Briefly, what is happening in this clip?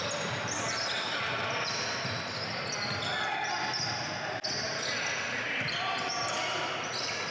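Basketball game in a large gym: a basketball bouncing on the hardwood court amid a steady chatter of players' and spectators' voices.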